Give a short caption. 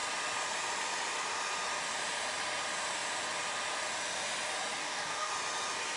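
Handheld hair dryer blowing steadily, a rush of air with a steady motor whine.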